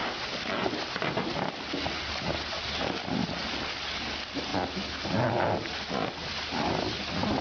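Water splashing and sloshing in an inflatable paddling pool as baby elephants roll about in it, with irregular louder splashes, over the steady hiss of a garden hose spraying.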